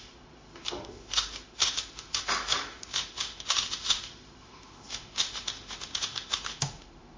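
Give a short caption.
Speedcube (3x3 Rubik's cube) being turned fast by hand: the plastic layers click in rapid runs of turns, broken by brief pauses.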